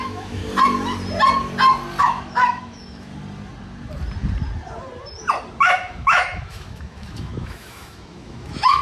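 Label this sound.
dog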